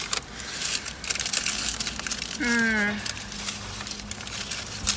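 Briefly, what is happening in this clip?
Paper sandwich wrapper crinkling and rustling as it is unfolded by hand.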